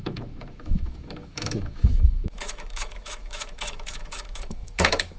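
Ratchet wrench on a long extension clicking in quick runs as a 10 mm fastener inside the fender is worked loose, with a few knocks of the tool against the car's body.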